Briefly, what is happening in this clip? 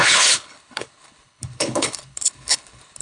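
Scratch-off lottery tickets being rubbed and scraped.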